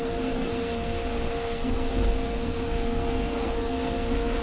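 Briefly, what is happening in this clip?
A steady background hum with a constant, faint pure tone running through it over low rumbling noise.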